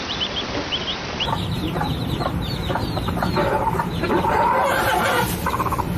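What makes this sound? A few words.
chicken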